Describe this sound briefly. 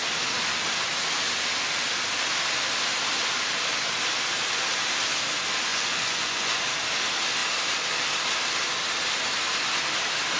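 Radiator recycling production line running, its crusher and air-separation system giving a steady, even hiss with no distinct knocks.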